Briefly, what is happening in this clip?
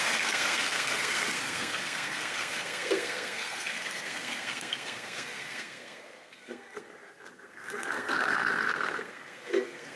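Model railway train running on the track.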